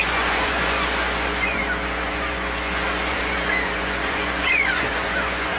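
Harbour ambience: a steady low hum under an even wash of noise, with a few short, high, falling bird calls now and then, the loudest about four and a half seconds in.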